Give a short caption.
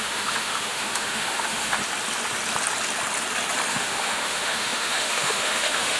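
Steady running water of a small stream flowing along a stone-lined channel.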